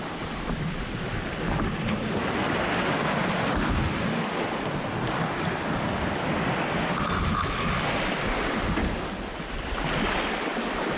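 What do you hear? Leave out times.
Sea rushing and washing along a sailing yacht's hull under way, with wind on the microphone, swelling and easing.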